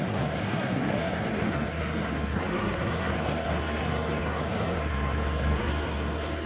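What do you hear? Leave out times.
Pindad Excava 200 excavator's Deutz six-cylinder turbo-diesel engine running steadily under working load.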